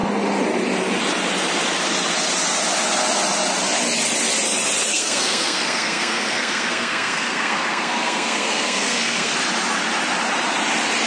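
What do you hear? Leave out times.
Road traffic passing on a wet road.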